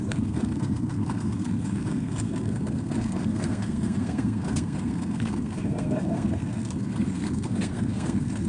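Outboard motor running steadily at low speed, with an even low drone that holds without change.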